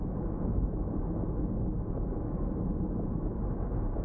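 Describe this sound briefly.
Car driving: a loud, steady low rumble that holds at the same level without change.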